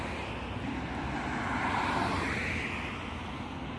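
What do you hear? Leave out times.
Road traffic.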